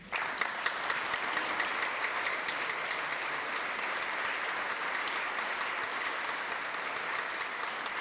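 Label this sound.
audience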